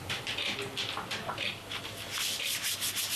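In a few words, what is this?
paper rubbing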